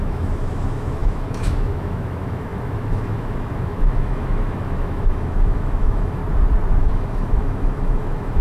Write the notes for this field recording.
Sitting on the preserve hill, nearby a sports practice, windy, dead cat used. The microphone is the ZoomH1.